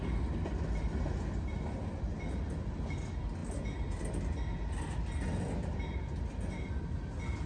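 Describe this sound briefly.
Freight train passing close by: a steady rumble of freight cars rolling on the rails.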